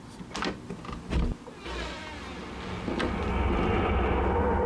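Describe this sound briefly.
A sharp click, a couple of fainter clicks.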